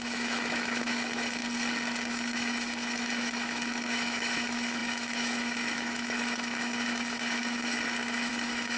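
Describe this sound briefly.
Stick-welding arc from a 1/8-inch 7018 electrode run at about 105 amps DC electrode-positive on an Everlast MTS 210S welder, laying a fillet weld on steel.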